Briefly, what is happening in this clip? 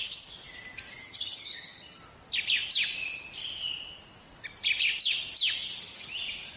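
Birdsong from several birds.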